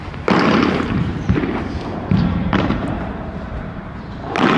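Padel racket striking the ball on overhead vibora shots: two loud, sharp pops with a short ringing tail, about half a second in and near the end, and fainter knocks in between.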